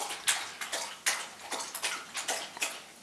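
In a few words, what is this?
puppy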